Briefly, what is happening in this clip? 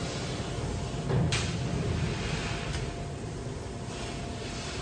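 HSG TL660S laser tube cutter cutting holes in a large steel pipe: the cut hisses in stretches.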